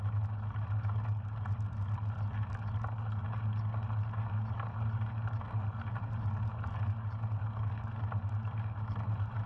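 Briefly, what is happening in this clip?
Steady low wind rumble on the microphone of a camera carried by a mountain biker on a dirt singletrack, with rattling clicks from the bike and camera mount over the rough ground.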